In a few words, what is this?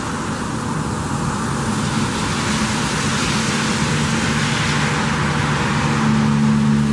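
traffic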